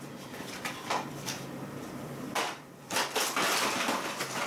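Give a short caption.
Toys and their plastic packaging being handled and sorted by hand.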